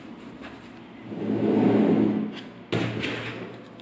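A slab of small magnetic balls sliding across a tabletop gives a low rumbling scrape that swells about one and a half seconds in and fades. About three seconds in comes a sudden brief, higher scraping rasp.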